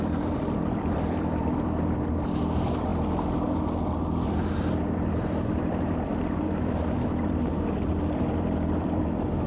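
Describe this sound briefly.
Suzuki 60 hp outboard motor running steadily in gear, its propeller churning the water. It is under load, towing a heavy string of langoustine pots up on a rope tied off at the stern.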